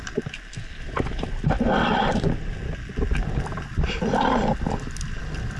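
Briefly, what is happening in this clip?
Underwater sound picked up by an action camera: muffled water noise with irregular knocks and clicks, and several louder rushes of noise.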